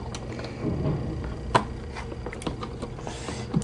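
Scattered light clicks and knocks of a desktop RAM module being pressed and worked into a motherboard's memory slot, with one sharper click a little under two seconds in.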